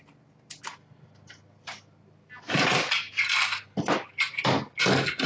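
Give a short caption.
Small plastic parts and tools being handled and set down: scattered clicks and taps.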